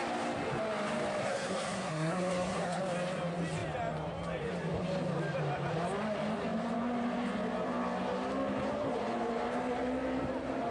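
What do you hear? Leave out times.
A pack of Super 1600 rallycross cars racing, several small four-cylinder engines revving hard together, pitch rising and falling as they accelerate and lift through the corners.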